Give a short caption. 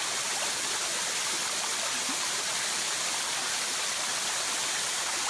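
Forest stream flowing, a steady, even sound of running water.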